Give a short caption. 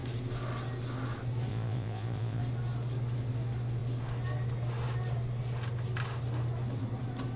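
Chimney-cake rotisserie oven running with a steady low hum, with scattered light clinks and knocks of metal spits and utensils.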